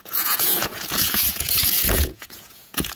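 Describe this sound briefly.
Cardboard shipping box being opened by hand.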